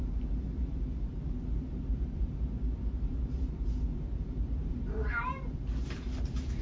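A domestic cat gives one short, wavering meow about four and a half seconds in, a call that sounds like "what", over a steady low hum.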